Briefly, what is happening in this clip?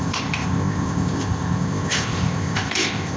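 Wooden spatula stirring gourd and egg in a metal frying pan: a few short scrapes against the pan.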